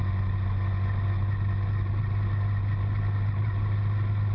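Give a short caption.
Quad bike engine, the TGB Target 325's single-cylinder four-stroke, running steadily under throttle on a dirt-track climb. Its revs dip and pick up again a few times.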